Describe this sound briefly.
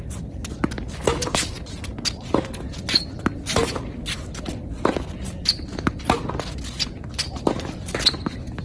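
Tennis rally on a hard court: sharp pops of rackets striking the ball and the ball bouncing.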